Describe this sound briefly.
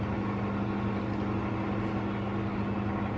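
Steady mechanical hum of a running household appliance.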